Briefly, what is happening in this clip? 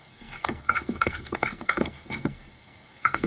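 A utensil knocking and scraping against a stoneware crock pot insert while scooping out thick, stiffening hot-process lard soap: irregular sharp taps and clicks, some with a short ring.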